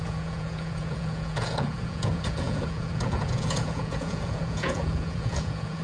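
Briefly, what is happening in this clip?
Garbage truck's diesel engine idling, with a few sharp clanks as a trash can is dumped into the rear hopper and dropped in the road.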